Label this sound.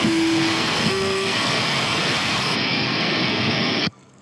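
noise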